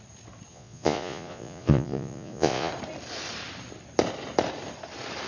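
Fireworks going off: about five sharp bangs, the loudest a little past one and a half seconds in, with a hiss trailing after the later ones.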